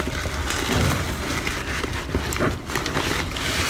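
Rustling and crinkling of packaging being handled, with scattered light clicks.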